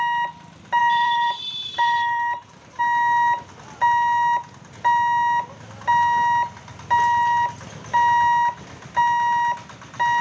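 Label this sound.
level crossing alarm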